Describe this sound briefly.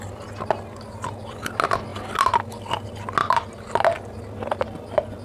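Close-miked biting and crunching of a clay pot's rim, with chewing of the pieces.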